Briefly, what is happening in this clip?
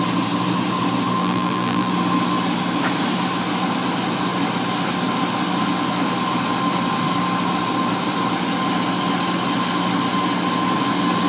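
Dazzini S625EGT wire saw running steadily through a cut: a continuous machine drone with a steady low hum and a thin, steady high whine.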